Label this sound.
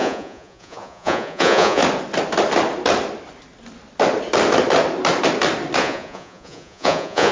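cardboard packet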